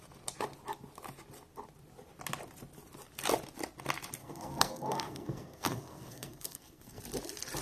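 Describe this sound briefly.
Plastic shrink-wrap being torn and peeled off a cardboard card box.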